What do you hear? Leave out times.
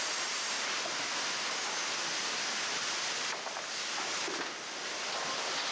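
Sawmill machinery running in a loud, steady din, with chain conveyors and rollers moving logs and cants.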